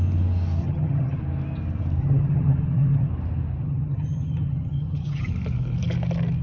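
A steady low engine hum, like a motor vehicle running, with evenly spaced low tones throughout. A little past halfway, liquid is poured from a plastic measuring cup into a plastic-brick volcano model, with a few short sharper sounds.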